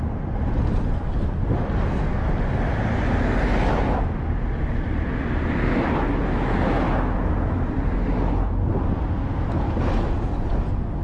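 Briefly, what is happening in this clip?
Bus driving along a city road, heard from on board: a steady low engine hum under tyre and road noise, with the noise swelling several times as traffic goes past.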